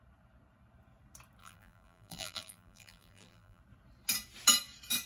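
Kitchen utensils clinking as sauces are measured out by the teaspoon: a few light clicks, then a quick run of sharp, loud taps about four seconds in.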